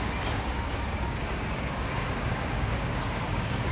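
Suzuki Katana's inline-four engine idling steadily.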